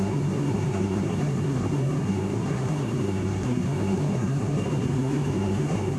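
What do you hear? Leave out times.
Steady cabin drone of an ATR 42-600 turboprop airliner in flight, heard from a window seat beside the propeller. A deep, even hum of propeller and engine tones sits over a constant rush of air noise.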